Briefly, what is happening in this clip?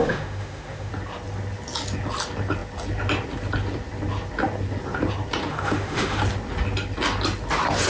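A person eating fried round scad (galunggong) and rice by hand.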